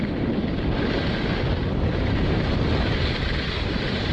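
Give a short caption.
Steady wind buffeting a helmet-mounted camera's microphone during a fast ski descent, mixed with the hiss of skis sliding on groomed snow.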